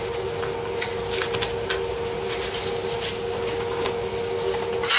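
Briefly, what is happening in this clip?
Small parts being handled on a cutting mat: soft clicks as plastic terminal-block connectors are fitted to a circuit board.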